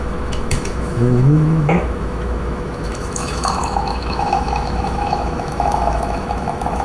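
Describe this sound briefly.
Sour beer being poured from a can into a glass, a faint liquid pour and fizz.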